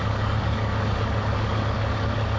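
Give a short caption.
Heavy-duty rotator wreckers' diesel engines running steadily under load as their booms and winches lift a rolled-over cement truck.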